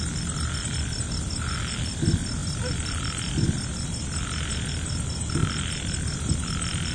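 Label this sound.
frogs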